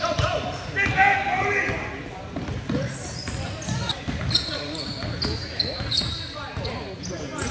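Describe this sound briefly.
Basketball game sounds in a large gym: a ball dribbling on the hardwood floor among indistinct calls and shouts from players and spectators.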